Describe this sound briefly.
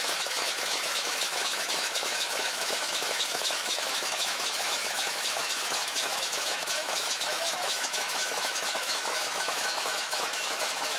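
Many stainless-steel plates beaten with spoons and ladles by a seated crowd, a dense, continuous metallic clatter.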